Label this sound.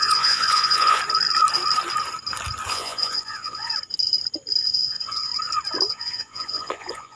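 fishing reel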